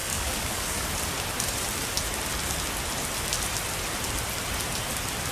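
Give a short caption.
Steady rain: an even hiss with many small, scattered drop taps.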